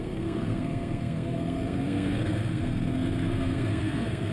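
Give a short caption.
Yamaha WR250 dirt bike engine running under way.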